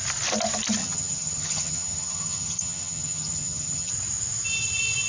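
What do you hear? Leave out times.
Steady high-pitched insect drone, from cicadas or crickets.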